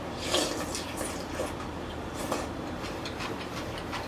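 Close-miked eating sounds: irregular wet clicks and smacks of chewing, loudest a little after half a second in and again about two and a half seconds in.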